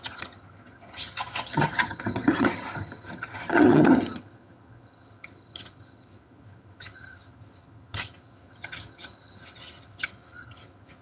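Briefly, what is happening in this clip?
Unboxing handling sounds: scattered rustling and tearing of paper and plastic packaging, with small clicks and knocks of the plastic power adapter and cable against the cardboard box tray.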